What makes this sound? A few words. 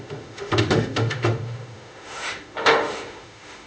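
heat gun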